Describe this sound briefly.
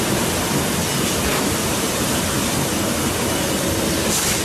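Automatic packaging machine running.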